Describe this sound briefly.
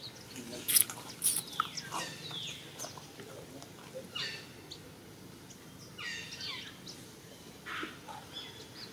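Scattered short, high-pitched animal calls.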